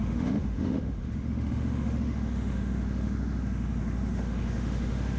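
Can-Am Outlander XMR 1000 ATV's V-twin engine with a Big Gun aftermarket exhaust, running steadily at low throttle, with a brief change in note about half a second in.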